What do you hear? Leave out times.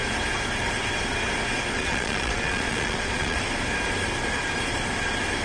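KitchenAid stand mixer motor running steadily, driving the KSMMGA metal food grinder attachment as it grinds raw chuck eye beef: a constant hum with a steady high whine.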